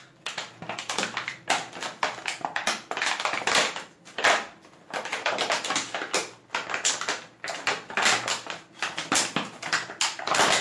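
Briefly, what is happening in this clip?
Clear plastic packaging crinkling and crackling as a sealed pack is torn open and handled. The crackles come fast and irregular, with louder flurries now and then.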